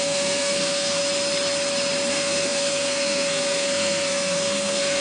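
Vacuum cleaner running steadily with its hose nozzle held to a cat's fur: an even rushing hiss with a steady whine.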